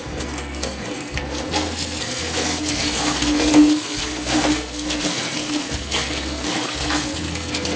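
Tap water running steadily into a stainless steel sink, splashing over an electric shaver's detached head and body as they are rinsed under the stream.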